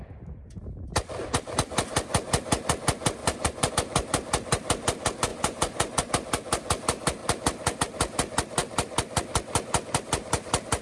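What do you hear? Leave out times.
Rifle fire.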